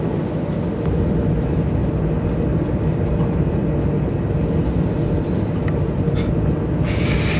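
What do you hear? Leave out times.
Steady low rumble of a passenger train's interior while it travels.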